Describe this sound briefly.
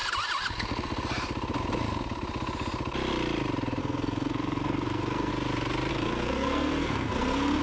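Yamaha dirt bike's engine idling briefly.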